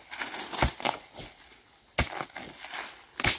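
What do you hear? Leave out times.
A long-handled metal digging tool chopping and prying into soil and roots to dig out bamboo shoots.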